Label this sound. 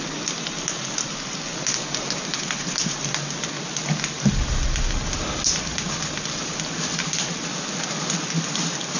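frying food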